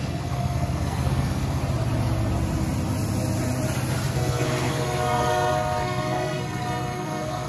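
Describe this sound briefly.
Diesel freight locomotives rumbling past at close range.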